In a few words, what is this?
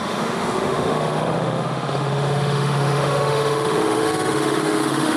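truck engine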